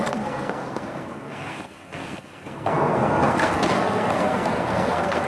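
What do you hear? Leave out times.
Skateboard sounds: urethane wheels rolling on pavement.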